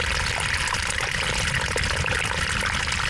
little creek 50m from the source. this creek runs dry in summertime since it depends on the water level of the pond.